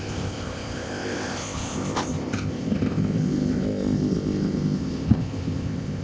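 Motor vehicle driving along a road: steady engine and road rumble, with an engine note that swells and then fades about halfway through.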